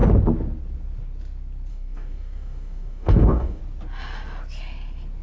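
Two heavy thuds about three seconds apart as a sleepwalking girl's head knocks against the front of a wooden wardrobe, each with a short ringing tail. A faint breathy hiss falls between them.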